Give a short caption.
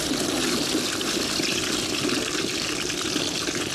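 Water running steadily from a hose into a plastic bucket, filling it.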